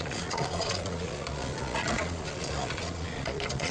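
Light knocks and clicks of wooden instrument parts being handled and pressed into place, two clear ones about half a second and two seconds in, with fainter ticks near the end, over a low steady hum.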